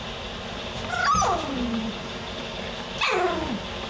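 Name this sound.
puppy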